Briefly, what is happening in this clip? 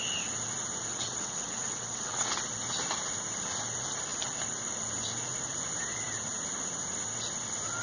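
A steady, high-pitched insect drone.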